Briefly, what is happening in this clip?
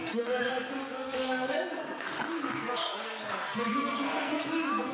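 A basketball being dribbled and bounced on a hard court, with voices talking and calling out over it throughout.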